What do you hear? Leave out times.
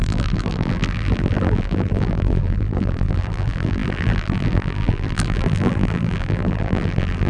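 Wind buffeting the microphone of a camera on a moving bicycle: a steady low rumbling noise, with a few faint sharp ticks scattered through it.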